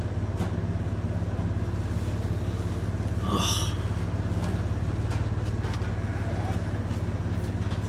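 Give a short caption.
Vehicle engine running steadily, a low even hum heard from inside the cabin.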